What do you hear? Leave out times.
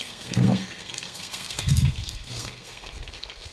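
Aluminium kadai of thick chicken curry being handled.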